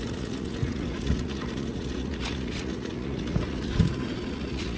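Light butter and oil sizzling faintly in a stainless steel stock pot as chicken apple sausages are laid in to brown. A few soft knocks come as the sausages go in, over a steady low hum.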